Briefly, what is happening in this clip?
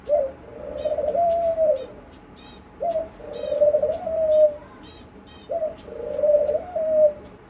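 Ringneck dove cooing over and over.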